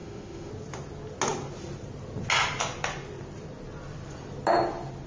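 Kitchen dishes knocking and clinking: a plate and glass bowls moved and set down on the countertop, about half a dozen separate sharp knocks.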